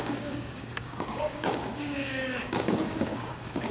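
Tennis rally on a clay court: sharp racket-on-ball strikes about once a second, with a voice heard between the shots.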